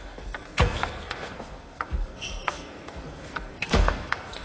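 Table tennis rally: the celluloid ball clicks off the rackets and table in quick uneven strokes, some hits heavier with a low thud. A few short high squeaks come in the middle and near the end.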